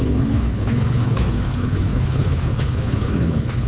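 ATV engine revving up and down as the quad churns through a deep mud pit, its pitch rising and falling several times.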